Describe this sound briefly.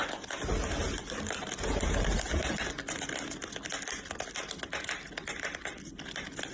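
A small parrot biting and tearing at a paper drink-mix packet with its beak: a rapid run of crinkles and sharp clicks.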